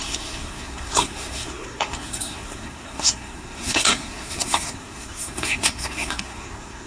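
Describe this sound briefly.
Cardboard inserts of a phone box being handled.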